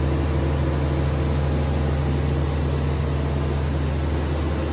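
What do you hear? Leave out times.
Plastic pipe extrusion line running.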